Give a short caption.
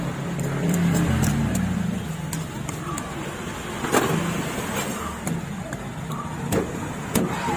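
Knife scraping scales off a large fish and knocking on a wooden chopping block, over street traffic: a vehicle engine running, horns honking and voices in the background.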